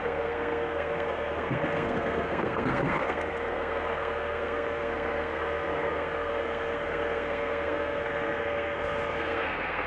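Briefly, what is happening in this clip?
An Iveco truck crane's engine and hydraulics running steadily with a constant whine while the orange-peel scrap grab is worked.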